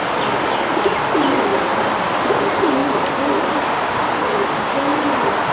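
Buchón Gaditano pigeons cooing: a run of short, low coos that rise and fall in pitch, one after another, over a steady background hiss.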